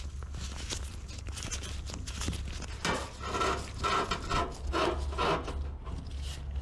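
Close handling noise: a hand and sleeve rubbing and scraping against engine parts while the leak-down tester's hose is fitted into the spark plug hole. A run of louder scuffs comes in the second half, over a steady low hum.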